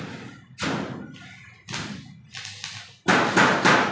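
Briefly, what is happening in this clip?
Stick (electrode) arc welding on thin galvanised iron.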